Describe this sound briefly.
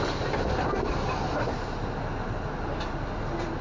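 Steady engine and cabin noise inside a Toei city bus idling at a stop.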